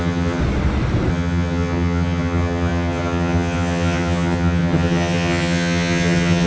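Street traffic: a steady rumble of engines and tyres, with a vehicle passing closer and louder from about four and a half seconds in.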